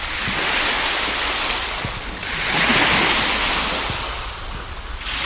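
Sea waves washing onto the shore in a storm, swelling to a hissing surge about halfway through and again near the end, with wind rumbling on the microphone throughout.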